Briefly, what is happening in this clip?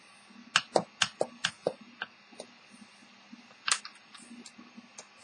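Irregular clicks and taps of fingers handling a small wooden deck-watch box and working its catch to open the lid.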